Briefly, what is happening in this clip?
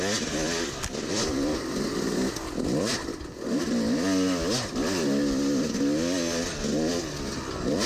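Dirt bike engine heard from on board the bike being ridden, revving up and dropping back over and over as it is pushed hard along a rough narrow trail. Knocks and rattles come in from the bumps.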